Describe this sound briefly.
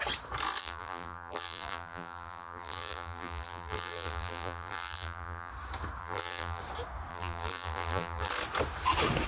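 Socket ratchet being worked in short strokes.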